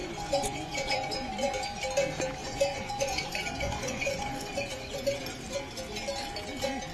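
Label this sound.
livestock bell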